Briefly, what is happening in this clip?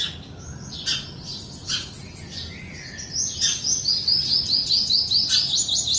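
A bird singing in repeated phrases of rapid high chirps.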